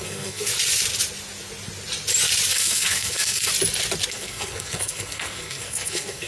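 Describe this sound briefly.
Dry leaves and debris rustling and crackling in short bursts, with light clicks and knocks, as a small dog noses through leaf litter and climbs onto a pile of wooden boards.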